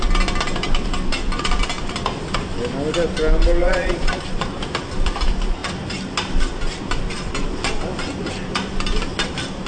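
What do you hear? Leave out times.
Metal spatulas rapidly clacking and scraping on a steel teppanyaki griddle as a hibachi chef chops and turns fried rice, over the sizzle of the food frying.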